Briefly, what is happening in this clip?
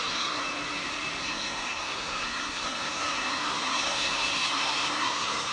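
Handheld hair dryer running steadily, blowing on wet hair.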